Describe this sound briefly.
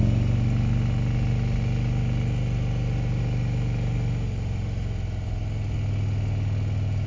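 Touring motorcycle's engine running under way, heard from the rider's seat.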